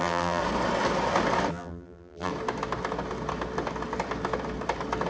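Epson WorkForce WF-3620 inkjet printer running its print-head cleaning cycle. A steady mechanical whir stops briefly about one and a half seconds in, then gives way to rapid ticking over a steady hum. These sounds are the normal noises of head cleaning.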